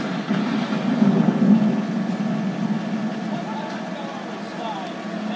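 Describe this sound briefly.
Film trailer soundtrack played through computer speakers, over a steady hum.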